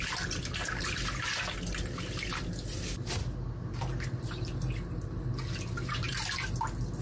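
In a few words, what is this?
water tap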